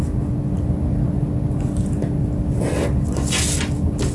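Steady room hum with a constant low tone, and a few faint scratches and rustles of pencil and paper in the second half as guide lines are marked on a drawing.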